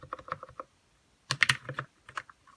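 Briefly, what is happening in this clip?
Fast typing on a Royal Kludge RK61 mechanical keyboard with lubed linear red switches and Krytox 205g0-lubed stabilizers.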